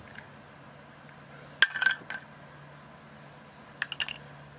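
Snail shells clicking and clinking against each other as they are handled and dropped, in three short clusters of sharp clicks.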